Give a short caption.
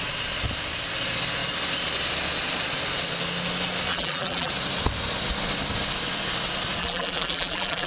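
Duramax turbodiesel V8 running in a 1955 GMC M211 6x6 truck, with a high turbo whistle over the engine note.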